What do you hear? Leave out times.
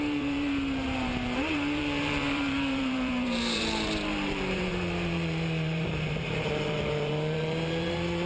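Kawasaki Z1000 inline-four engine at racing speed, its note climbing and falling several times as the bike pulls out of corners and slows into them, with quick dips at the gear changes. A hiss of wind rushes past the fairing.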